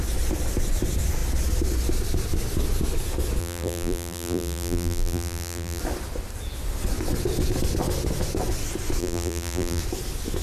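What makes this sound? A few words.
whiteboard erasing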